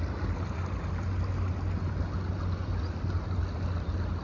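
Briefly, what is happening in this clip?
Floodwater current rushing and rippling across flooded grass: a steady rushing noise with a constant low rumble underneath.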